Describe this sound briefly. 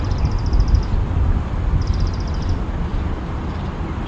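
Wind rumbling on the microphone in the open air.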